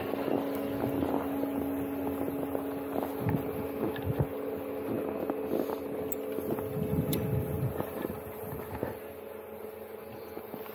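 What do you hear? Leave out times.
Button-lift drive machinery humming steadily, fading as the rider is towed away uphill, under the scrape and hiss of a snowboard sliding over groomed snow, with irregular clicks and wind on the microphone.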